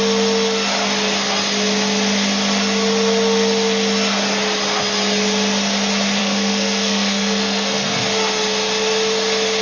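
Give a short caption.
Numatic George wet-and-dry vacuum cleaner running steadily while its spray-extraction tool is drawn over wet carpet, the motor note wavering slightly.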